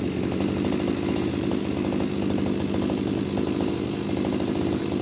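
Maruyama BIG-M JC26 brush cutter's 26cc two-stroke engine running steadily at an even speed, smoothly and without stuttering.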